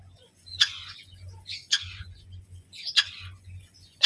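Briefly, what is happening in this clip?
Grey francolin (teetar) calling.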